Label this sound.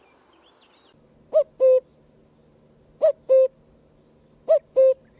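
cuckoo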